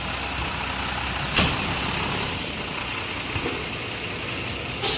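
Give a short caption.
Rear-loading garbage truck running at the kerb.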